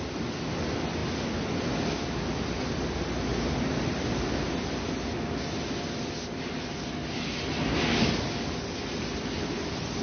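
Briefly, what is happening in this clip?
Compressed-air spray guns hissing steadily as they spray paint onto wooden furniture. The hiss drops briefly a few times as a trigger is let go.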